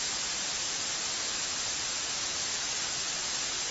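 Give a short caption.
KSLV-II (Nuri) third-stage 7-tonne-class liquid-propellant rocket engine firing: a loud, steady rush of exhaust noise, heavy in the hiss.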